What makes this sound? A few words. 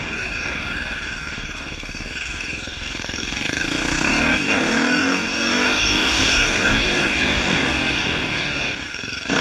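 motorcycle engine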